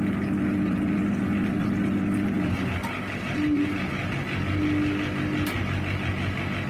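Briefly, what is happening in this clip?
Bendix 7148 front-loading washing machine running with a steady whirring noise.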